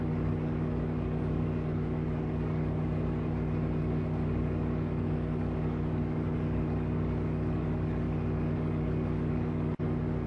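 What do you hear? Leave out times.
Frick circular sawmill running free with no wood in the cut: the big blade and belt drive spin at speed over the steady drone of its power unit, holding several even tones.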